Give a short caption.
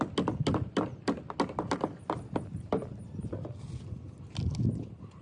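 Hammer driving nails into wooden shuttering planks of roof-slab formwork.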